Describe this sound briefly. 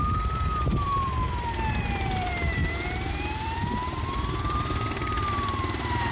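Emergency-vehicle siren wailing.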